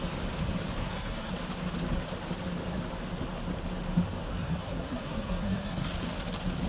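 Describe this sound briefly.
Concrete mixer truck running steadily while its drum discharges concrete down the chute into a tremie hopper, with a steady low engine hum under the noise of wet concrete sliding and pouring.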